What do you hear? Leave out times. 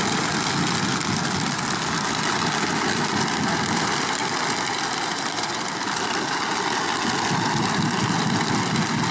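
Wingbeats of a huge flock of racing pigeons, about 1725 birds, pouring out of their transport truck and taking off together.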